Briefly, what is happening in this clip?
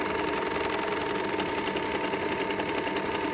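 Small electric sewing machine running steadily with a fast, even rhythm of needle strokes. Its needle, a filed-down nail with the bobbin assembly removed, is punching rows of holes through fused plastic-bag sheet.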